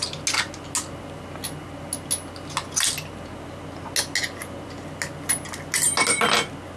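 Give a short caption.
Astro Products 3/8-inch drive chrome deep sockets clinking against each other and clicking on and off their metal holder rail as they are handled.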